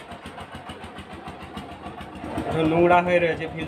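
An engine running nearby with a fast, even knocking beat. A voice calls out briefly about three seconds in.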